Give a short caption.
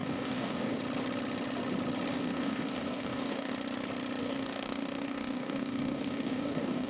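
Fordson E27N tractor and the Bamford BL60 baler's own engine running steadily together while the baler picks up and bales straw, with a continuous fast mechanical clatter.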